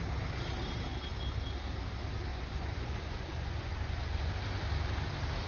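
Engines of vintage farm tractors running as the tractors drive slowly past one after another, a steady low rumble.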